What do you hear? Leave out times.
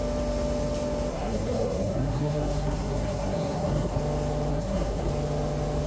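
Stainless steel hammer-mill pulverizer and its blower running, a steady machine drone with several held tones while material is fed into the hopper.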